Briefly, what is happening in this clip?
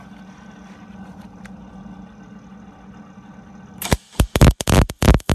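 A steady machine hum.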